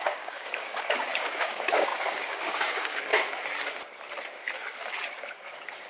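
Footsteps on wooden dock planks, irregular light knocks over a steady hiss of wind and lagoon water.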